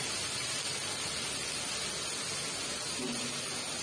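Bitter gourd and onion frying in oil in a kadai, a steady sizzle.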